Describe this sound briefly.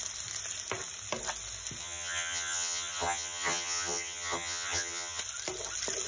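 Chopped onions sizzling in oil in a nonstick pan, with a wooden spoon scraping and tapping against the pan as peeled boiled eggs are stirred and rolled through them.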